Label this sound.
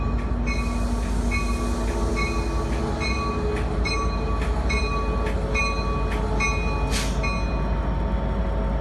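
locomotive bell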